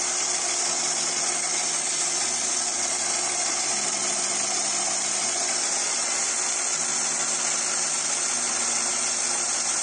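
Electric motor of a home-built electric motorbike conversion running and driving the chain, a steady whirring hiss over a low hum that steps up and down in pitch about every one and a half seconds.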